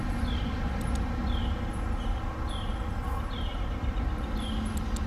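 Outdoor ambience: a small bird repeating a short falling chirp about once or twice a second over a steady low rumble, with a few faint sharp clicks from the headlamp's mode button being pressed.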